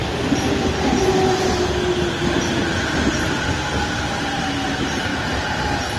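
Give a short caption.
A JR East E231-0 series commuter EMU pulls into the platform and brakes to a stop, its wheels rumbling on the rails.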